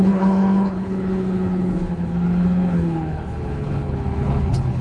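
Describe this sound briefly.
Ferrari 360 Modena's V8 engine under hard acceleration, heard from inside the cabin. The revs climb and drop sharply again and again as the F1 paddle-shift gearbox changes gear, with steadier stretches between the pulls.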